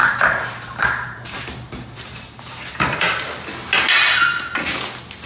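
Black metal rowing-machine foot pieces being handled and set down, making a series of knocks and clanks, the loudest about three and a half seconds in.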